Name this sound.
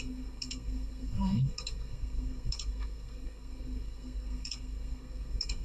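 computer mouse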